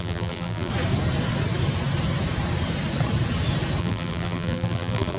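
Steady high-pitched buzzing of insects over a low, even rumble, with a couple of faint clicks near the end.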